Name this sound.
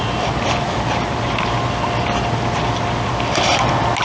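ambience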